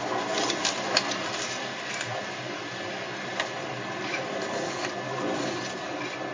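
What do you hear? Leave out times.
Handling sounds of foam core pieces, a steel ruler and a pen on a cutting mat: scratching, light taps and scattered clicks, with a few sharper knocks.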